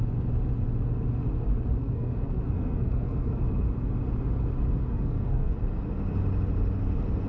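Pickup truck's engine and road noise heard from inside the cab at highway speed while towing a cargo trailer: a steady low rumble. About five and a half seconds in, the engine hum drops slightly in pitch.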